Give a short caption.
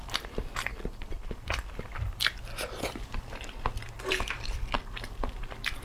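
Eggshell crackling and snapping under the fingers as it is peeled off a boiled egg, in many small sharp cracks, close to the microphone.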